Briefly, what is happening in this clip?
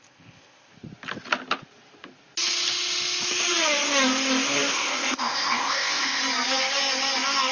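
Woodworking planer running with a steady whine as pine boards are fed through and planed, in two passes with a short break between.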